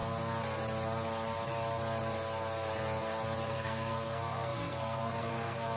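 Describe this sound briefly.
Powered lawn edger running steadily at high speed as its head cuts the grass along a concrete path edge, a constant whine with a hiss above it.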